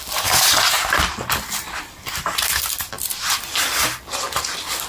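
Diamond-painting canvas with its clear plastic protective film rustling and crinkling as it is unfolded and pressed flat on a table, louder in the first second or so, then fainter scattered rustles.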